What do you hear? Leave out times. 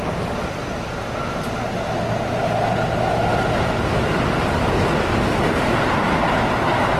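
Keihan electric train sounds in an underground station.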